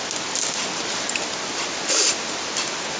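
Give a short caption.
Prismacolor colored pencil stroking on paper, faint and scratchy, in short scattered bursts.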